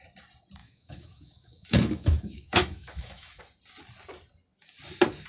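Knocks and thumps of a person climbing onto a chair and a low wooden bookshelf: a loud thump about two seconds in, another just under a second later, and a sharp knock near the end, with smaller clicks between.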